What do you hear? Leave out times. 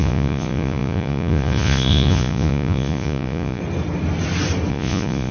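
Hands crunching and crumbling handfuls of damp white sand-cement mixture, a run of brief gritty crunches as the lumps are squeezed and let fall. A steady low rumble runs underneath.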